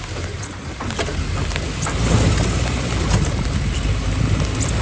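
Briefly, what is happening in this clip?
Off-road buggy's engine running as it drives over rough, wet ground: a low steady rumble with scattered knocks and rattles.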